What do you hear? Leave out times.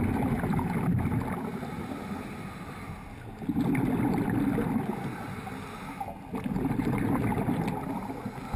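Scuba regulator exhaust.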